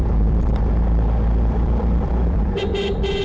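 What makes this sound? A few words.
motorcycle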